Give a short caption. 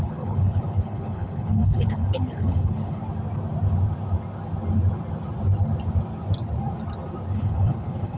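Low, uneven rumble of a road vehicle driving at speed on a highway, heard from inside the cabin: tyre and engine noise.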